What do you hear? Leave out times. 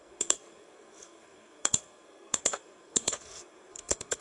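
Computer keyboard keys and mouse button clicks.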